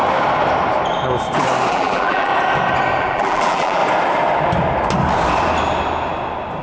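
Racquetball doubles rally: the hollow rubber ball cracking off racquets and the court walls, hard hits about one and a half, three and a half and six and a half seconds in, each ringing on in the court's heavy echo.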